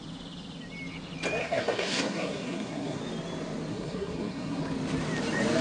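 A car engine starting and running, growing louder about one and a half seconds in.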